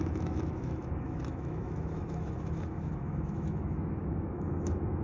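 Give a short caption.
Steady low background hum and rumble with no distinct events, only a faint click or two.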